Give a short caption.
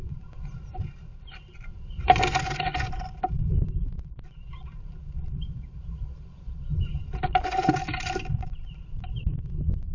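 A great tit moving about inside a wooden nest box: claws scratching and scraping on the wooden floor, with knocks and rustles as it shifts around.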